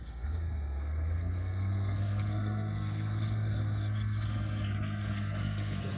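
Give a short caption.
Bulldozer diesel engine running steadily under work.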